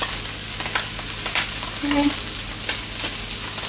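Food sizzling in a hot frying pan, with a few sharp clicks and scrapes of a spoon scooping canned chili out of the can into the pan.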